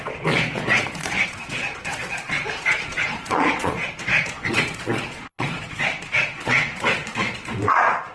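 Pomeranian spitz dogs whining and yipping in a quick string of short, high cries, the sound of dogs excitedly greeting their owner; the loudest cry comes near the end.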